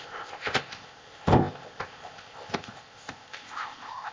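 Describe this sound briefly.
A basketball being played on a paved driveway hoop: several sharp, separate thuds of the ball hitting the ground and the backboard, with brief voices of the players in between.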